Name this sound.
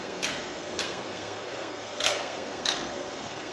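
clicks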